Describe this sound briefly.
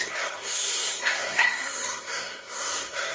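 Hard, hissing breaths drawn in and out through the mouth, about six or seven in a row, with faint voice sounds between them: panting against the burn of extremely spicy 2x fire noodles.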